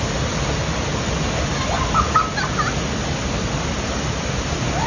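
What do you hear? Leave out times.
Waterfall pouring into a deep pool: a steady, even rush of water.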